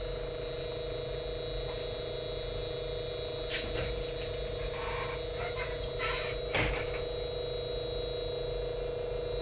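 Steady electrical hum with a high, thin whine from a powered inverter air-conditioner test setup, with one sharp click about seven seconds in.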